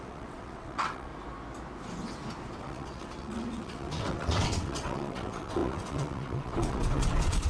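Tram running on its rails: a sharp click about a second in, then from about halfway a run of wheel clicks and clacks over rail joints and points, with the running rumble growing louder near the end.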